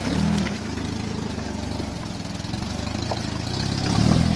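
Off-road vehicle engine idling steadily, growing a little louder near the end.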